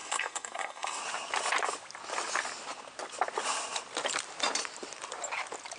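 Irregular scuffs, clicks and rustles close to the microphone, as someone shifts about on shoreline rocks and handles fishing gear. The loudest click comes a little before one and a half seconds in.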